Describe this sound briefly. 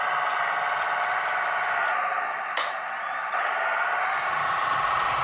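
Electric drive of a 1/16 metal RC Caterpillar D5G LGP bulldozer whining steadily as it tracks over dirt.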